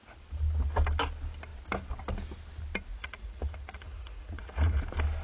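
Microlight trike being pushed and swung round by hand on its flat nosewheel, its engine off. There is a low rumble with irregular knocks and rattles of the frame and wing, heard through the camera mounted on the wing.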